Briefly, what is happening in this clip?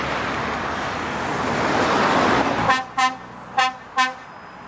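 Traffic on a dual carriageway going past, the tyre and engine noise swelling as each vehicle passes.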